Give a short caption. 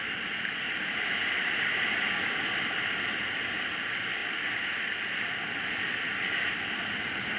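Steady rush of air over a paraglider-mounted camera's microphone during a winch-towed climb: a constant hiss that swells slightly now and then.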